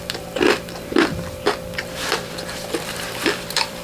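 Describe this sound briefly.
A person biting into and chewing crispy fried chicken close to the microphone: irregular crunches and mouth clicks.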